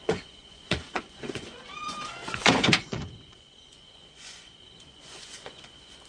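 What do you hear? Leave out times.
Footsteps on wooden steps and a wooden floor.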